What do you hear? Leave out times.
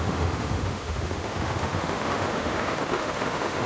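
Heavy monsoon rain falling steadily on trees and a waterlogged ploughed field, a dense, even hiss.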